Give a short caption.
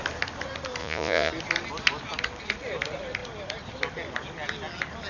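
Indistinct voices of people talking some way off, with many irregular sharp clicks throughout.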